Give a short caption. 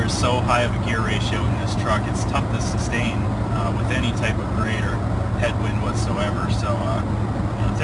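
Steady in-cab drone of a Toyota Tacoma's 3.5-litre V6 with tyre and road noise at highway speed.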